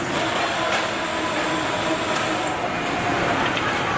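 Assembly-plant machinery running on the factory floor: a loud, steady mechanical din with clatter.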